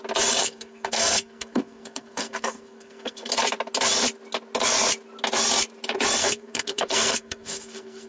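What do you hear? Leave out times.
Cordless electric screwdriver whirring in many short bursts, one after another, backing out the screws of an LED TV's rear cover. A faint steady hum runs underneath.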